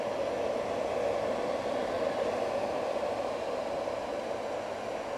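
Steady rushing air from the small cooling fan in the mini lathe's motor block, blowing onto the brushless motor controller's heatsink. It is an even whoosh with no clear pitch that holds at the same level throughout.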